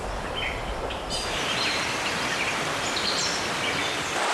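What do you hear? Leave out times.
Creek water running, with many songbirds chirping over it for most of the stretch.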